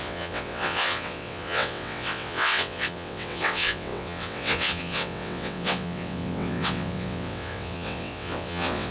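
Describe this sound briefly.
Metal and wood clattering.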